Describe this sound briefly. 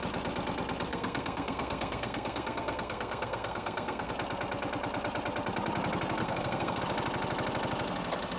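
Mahindra Yuvraj 215 NXT compact tractor's single-cylinder diesel engine running under load in first gear, with a rapid, even knocking beat from its firing strokes.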